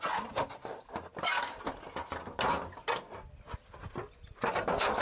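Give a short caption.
A thin metal sheet being cut with a machete: irregular scrapes, crinkles and knocks as the blade works through the flexing sheet on a wooden board.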